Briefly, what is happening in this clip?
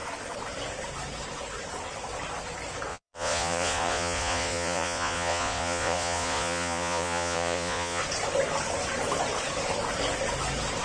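Small tabletop rock-waterfall fountain splashing and trickling steadily.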